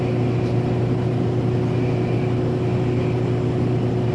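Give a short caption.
Steady low mechanical hum of room equipment.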